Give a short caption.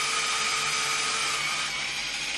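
Electric Control+ motors of a LEGO Technic 42100 Liebherr R 9800 excavator whirring through their gears and linear actuators as the arm and bucket move, running a custom-function reset of the bucket.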